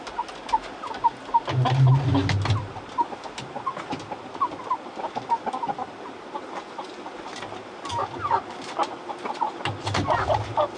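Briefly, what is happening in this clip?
Chickens clucking and squawking while being handled, with wings flapping and a few low thumps.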